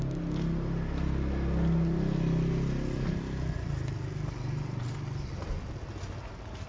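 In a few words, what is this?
vehicle engine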